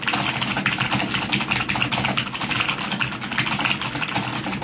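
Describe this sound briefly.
Fast, continuous typing on a Logitech G513 mechanical keyboard with Romer-G Tactile switches: a dense clatter of keystrokes, broken by a few brief pauses.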